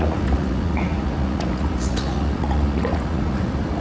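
A man drinking soy milk from a plastic cup, with a few faint swallowing clicks about a second apart over a steady low kitchen hum.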